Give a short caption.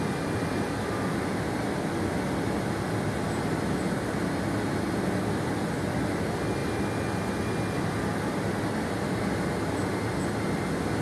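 CNC router running steadily as its spindle and bit work along an aluminium composite (Alupanel) sheet on a vacuum hold-down table, with dust extraction drawing through the hose: an even, unchanging machine noise with a faint steady hum and whine.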